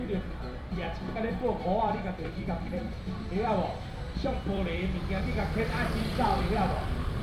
Pinghe St., Xihu Township - The sound of the vendor
in the market, The sound of the vendor, Traffic sound, sound of the birds